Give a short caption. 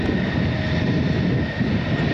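F-16 fighter jet's engine running at taxi power: a steady high whine over a low rumble.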